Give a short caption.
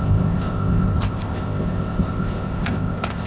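Scattered light clicks and scrapes of a decayed spawning log being picked apart to dig out stag-beetle larvae, over a steady low hum.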